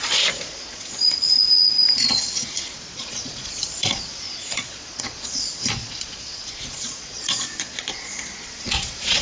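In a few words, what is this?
hammer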